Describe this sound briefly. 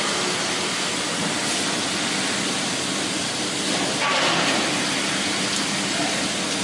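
EPP foam moulding machine running: a steady machine hum and hiss broken by a string of short, loud hisses of venting steam.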